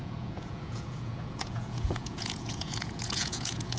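Foil trading-card pack wrapper crinkling and tearing as it is pulled open by hand: a run of small, irregular crackles that grows busier after the first second, with one soft knock about two seconds in.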